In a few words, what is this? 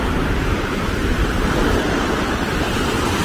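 ocean waves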